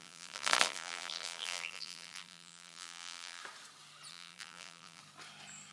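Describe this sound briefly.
A carport cover being unrolled and carried.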